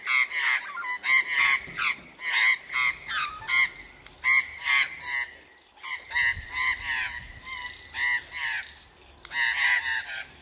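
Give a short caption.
Australian magpies giving repeated short, harsh alarm calls in quick runs as they mob a plastic owl decoy.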